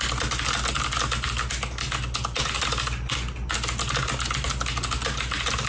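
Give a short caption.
Fast, continuous touch-typing on a Logitech K845ch mechanical keyboard with clicky Cherry MX Blue switches: a dense stream of clicking keystrokes at typing-test speed (about 97 words per minute), broken by a few brief pauses.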